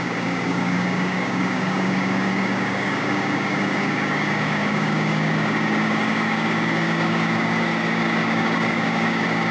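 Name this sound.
machine hum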